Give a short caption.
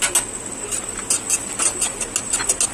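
Bori (dried lentil dumplings) frying in hot oil in an aluminium kadai, with irregular crackling pops and sputters, and a metal spatula clicking and scraping against the pan as the pieces are turned.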